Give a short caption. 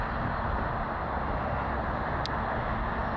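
Jet engines of a UPS Boeing 767 freighter running on the ground, a steady rush over a low rumble.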